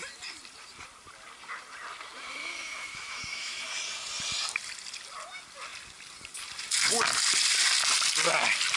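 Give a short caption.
Lake water splashing and sloshing right at the microphone of a camera held at the water's surface.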